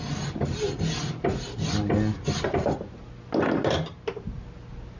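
Hacksaw blade cutting back and forth through a compressed activated-charcoal block held in a bench vise, a rasping stroke about every half second. About three and a half seconds in there is a louder clatter, and then the sawing stops.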